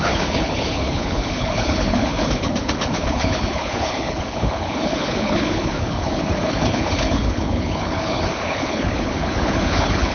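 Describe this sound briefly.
Freight train of boxcars and autorack car carriers rolling past close by: steel wheels rumbling and clacking steadily over the rail joints.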